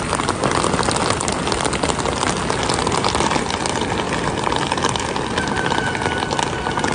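Heavy rain falling on a van, heard from inside: a dense, steady patter of drops over a constant rushing hiss.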